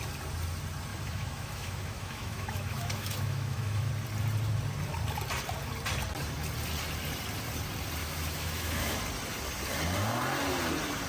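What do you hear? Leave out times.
A motor vehicle engine running steadily.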